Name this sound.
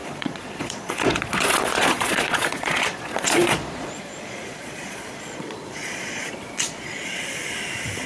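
tobacco pouch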